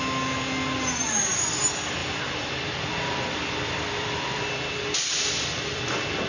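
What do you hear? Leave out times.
CNC router spindles running and cutting: a steady whine with several held tones that changes abruptly a few times as the machine shown changes, with short bursts of hiss along the way.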